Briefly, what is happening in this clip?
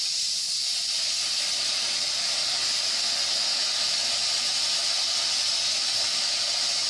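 Steam jetting from the open main steam valve of a small 3-inch vertical model boiler, with the burner off.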